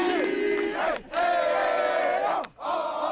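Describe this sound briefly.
A football team huddled together shouting a chant in unison: several long, drawn-out group yells.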